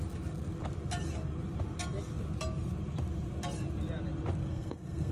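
Metal spatula clinking and scraping on a large flat griddle as kulcha flatbreads are flipped and stacked, with sharp clinks about once a second, the loudest near the end. Underneath is steady sizzling and a low, constant background rumble.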